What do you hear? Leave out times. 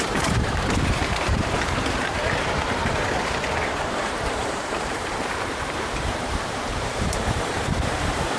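Mountain bike riding over rough dirt and stony singletrack: steady wind rush on the camera microphone with tyres crackling over gravel and the bike rattling.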